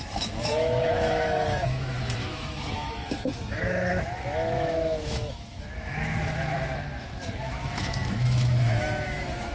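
Sheep bleating, several voices overlapping in repeated calls, with a single sharp crack about three and a half seconds in.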